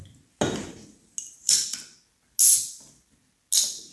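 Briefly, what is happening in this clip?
Aluminium soft-drink can being opened by hand: a series of sharp clicks and snaps as fingers work the pull tab.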